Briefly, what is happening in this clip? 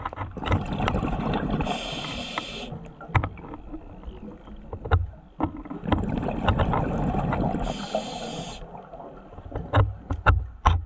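Scuba diver breathing underwater through a regulator.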